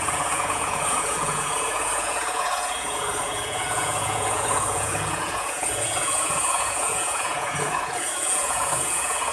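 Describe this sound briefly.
Miyako electric hand mixer running steadily, its beaters whipping a frothy ice cream mixture in a plastic bowl until it turns light and fluffy.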